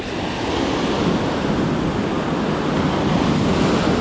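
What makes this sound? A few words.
ocean surf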